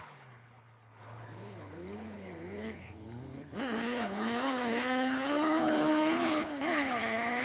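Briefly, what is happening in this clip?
Engines of racing buggies on spiked tyres on an ice track, several at once, revving up and down through the gears as they pass. They are loudest in two long stretches.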